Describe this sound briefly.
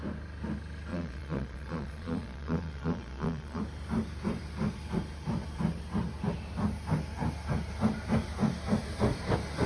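Steam locomotive working hard.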